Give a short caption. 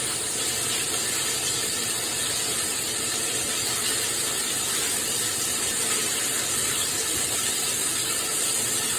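Meat sizzling in a frying pan on the stovetop, a steady even sizzle.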